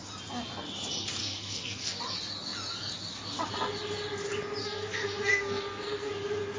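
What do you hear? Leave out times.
Chickens clucking, mixed with many short, high chirping bird calls.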